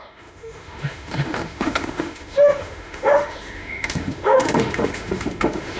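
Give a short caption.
Corgis barking while they play: a string of about a dozen short barks at uneven intervals.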